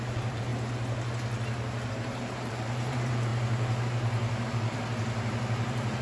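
Steady low machinery hum over an even hiss, growing slightly louder about halfway through.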